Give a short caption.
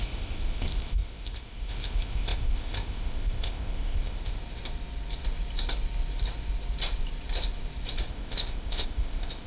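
Keys jingling and scattered light clicks of small hard items being handled, over a low steady rumble.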